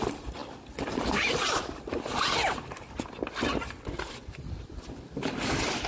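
Vinyl fabric of a Dometic slide-out topper awning being pulled out along its rail channel: a series of rasping, sliding strokes as the fabric's edge is drawn through the track in pulls.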